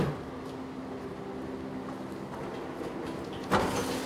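A cardboard box set down on a wooden workbench with a single thump near the end, over a steady low hum. A loud swishing burst at the very start, a door or a transition sound, is the loudest thing.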